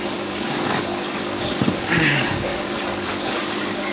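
Packing tape being picked at and peeled off the edge of a styrofoam shipping box, a scratchy noise over a steady low hum.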